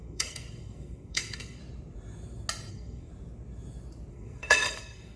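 Metal salad tongs clinking against a glass bowl and a plate as salad is served: four short clinks spread out, the loudest near the end.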